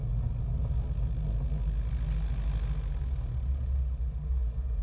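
Piper Pacer's piston engine and propeller running at low power during the landing rollout on a dirt strip: a steady, loud low rumble, heard from outside the airframe.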